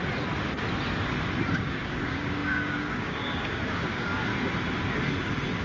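Steady outdoor background noise, a dense low rumble and hiss, with faint distant voices and a few short high chirps.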